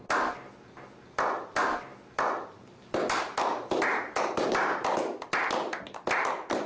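A small group of people giving a slow clap: single claps spaced out at first, speeding up into quicker, overlapping clapping over the last few seconds.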